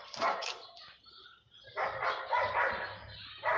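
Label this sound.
dog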